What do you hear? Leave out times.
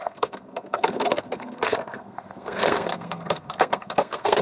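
Plastic and metal parts of a VCR being handled and pulled apart, with quick irregular clicks, rattles and knocks.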